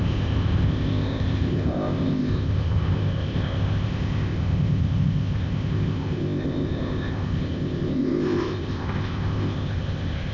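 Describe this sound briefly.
KTM 890 Rally's parallel-twin engine running under load off-road, the throttle rolled on and off so the revs rise several times, over wind and tyre noise on sand.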